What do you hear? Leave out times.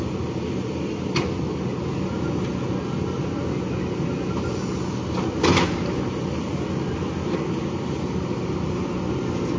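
JCB backhoe loader's diesel engine running steadily while the backhoe arm digs mud, with a few sharp knocks from the digging.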